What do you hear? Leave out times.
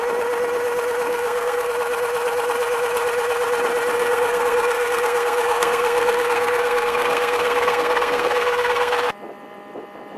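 Tractor pulling a small-square hay baler across the field at a steady working speed: one unchanging mechanical whine over engine noise, growing louder.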